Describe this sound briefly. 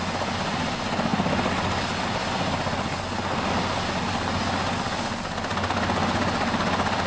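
Twin-turbine Westland Wessex helicopter running on the ground close by, rotors turning, with a steady loud blend of turbine and rotor noise that holds level throughout.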